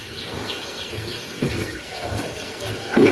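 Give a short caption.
Scattered knocks and clanks of sheet-metal parts as hands work inside an air conditioner's outdoor unit.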